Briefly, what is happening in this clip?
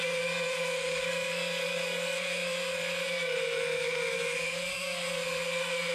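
Four brushless motors of an FPV quadcopter (T-Motor Velox V2207 V2.0, 2550KV) whining steadily in flight.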